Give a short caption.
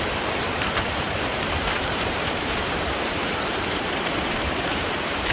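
Steady hiss of water on a wet rain-forest trail, with a steady high hum above it and occasional faint clicks of footsteps on the path.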